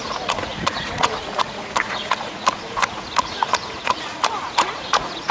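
Thoroughbred horse's hooves clip-clopping on asphalt at a trot, an even rhythm of sharp clicks about three a second.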